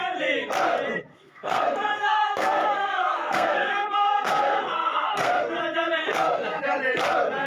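A group of men chanting a mourning lament in unison while beating their chests in matam, the hand slaps landing together about once a second between the chanted lines.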